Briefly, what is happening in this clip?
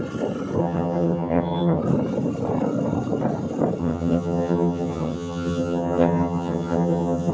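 Steady traffic noise while driving close behind a truck.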